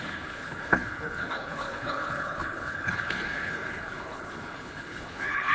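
Young children's high-pitched voices calling out in a large sports hall, with one sharp thud of a football being kicked about a second in.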